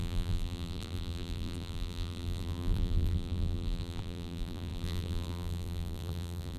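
Hot cast-iron griddle sizzling faintly and steadily, with scattered small crackles and ticks.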